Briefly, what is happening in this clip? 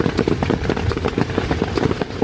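Heavy rain drumming on a tent, a dense, steady crackle of countless drops.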